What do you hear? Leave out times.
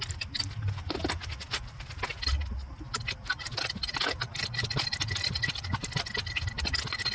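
Scattered clicks, clunks and rattles of hands and a wrench working at an alternator's wiring plugs and mounting hardware in a car's engine bay, over a low, uneven rumble.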